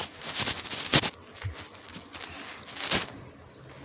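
A hand rolling and pressing a ball of Play-Doh on a wooden tabletop: soft rubbing with light taps, a sharp tap about a second in and another near three seconds.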